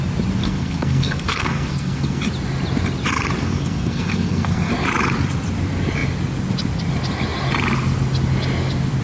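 A Trakehner mare under saddle blowing out hard through her nostrils four times, about two seconds apart, over a steady low hum.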